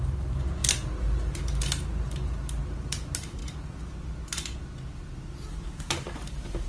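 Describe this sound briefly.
Scattered sharp clicks and light knocks of plastic and metal parts as an HP LaserJet 5200 fuser assembly is handled and worked apart, about a dozen at irregular intervals, over a low steady hum.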